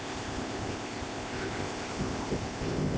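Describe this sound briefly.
Surf breaking and washing up a sandy beach.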